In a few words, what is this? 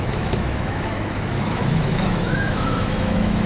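traffic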